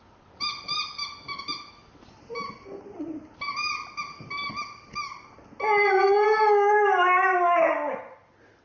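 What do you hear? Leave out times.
English setter puppy vocalizing at its ball.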